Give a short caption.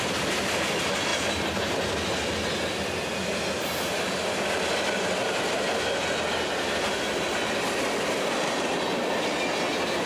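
Freight train Q424 passing close by: a loud, steady rumble of steel wheels on rail as covered hoppers, autoracks and coal cars roll past.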